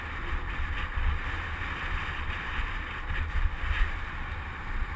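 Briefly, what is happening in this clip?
Wind buffeting a bike-mounted camera's microphone while a mountain bike rides fast over a dirt road, with a steady uneven rumble and the hiss of tyres on dirt.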